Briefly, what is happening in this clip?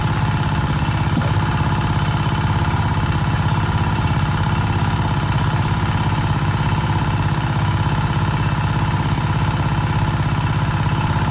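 A small engine running steadily at an even idle, a continuous droning hum.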